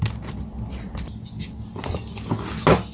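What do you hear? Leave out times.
Handful of over-watered slime being squeezed, stretched and pulled apart, making irregular sticky pops and clicks as it tears.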